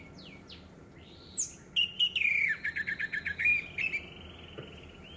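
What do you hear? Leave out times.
Orange-headed thrush singing.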